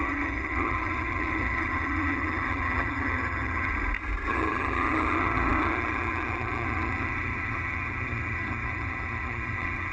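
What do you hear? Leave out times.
Honda Africa Twin's V-twin engine running on the move, its pitch rising and falling with the throttle, with heavy wind rumble on the bike-mounted microphone.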